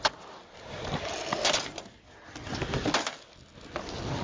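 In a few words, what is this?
skateboard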